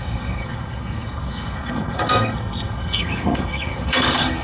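Two sharp metallic clinks about two seconds apart, each ringing briefly, from a hand tool knocking against the metal parts of a Farmall A tractor. Faint bird chirps in the background.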